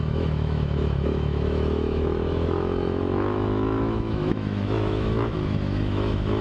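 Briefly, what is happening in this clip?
Dirt bike engine running while ridden, its pitch repeatedly rising and falling as it revs and shifts through the gears.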